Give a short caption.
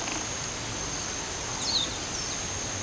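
Insects: a steady high-pitched drone.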